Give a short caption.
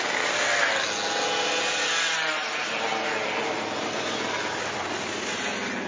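A procession of old motorcycles and mopeds riding past one after another, their engines overlapping.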